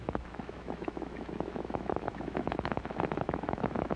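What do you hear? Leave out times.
Hoofbeats of a galloping horse on hard ground.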